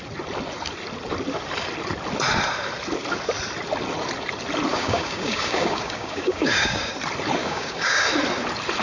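Kayak paddle strokes through calm lake water, the double-bladed paddle dipping and pulling with splashy swishes, a few of them louder than the rest. Water trickles along the hull between strokes.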